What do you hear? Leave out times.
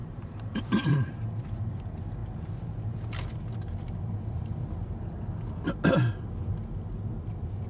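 Steady road and engine noise inside a moving car's cabin, a low even rumble.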